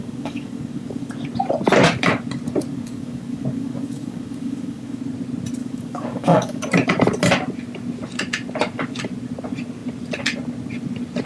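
Short clicks and rattles of a flat iron being handled and clamped through hair, in clusters about one and a half seconds in, around the middle, and near the end, over a steady low hum.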